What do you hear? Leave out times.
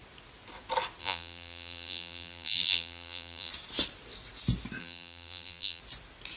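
Small plastic model-kit parts being snipped and handled: scattered sharp snips and clicks.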